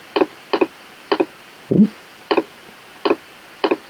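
A series of computer mouse clicks, each a quick double tick of press and release, about one every half second, as faces and options are picked on screen. About two seconds in there is one duller, lower thump.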